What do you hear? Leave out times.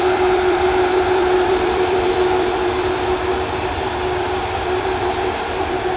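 Jet airliner taxiing with its jet engines running at idle.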